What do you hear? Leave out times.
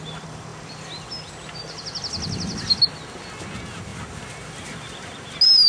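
Birds chirping faintly.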